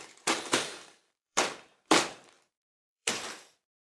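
Handling noise at a table: about six short, light knocks and taps, irregularly spaced, as a sauced chicken wing is picked up from a bowl.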